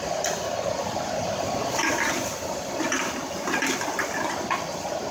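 Steady air rush of a hairdryer-blown charcoal bucket furnace melting aluminum cans, with about six sharp metallic clinks and knocks as aluminum cans are handled and dropped into the crucible. The loudest knock comes near the end.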